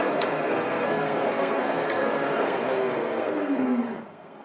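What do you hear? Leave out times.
Metal-turning lathe running with a steady mechanical noise and a few light ticks.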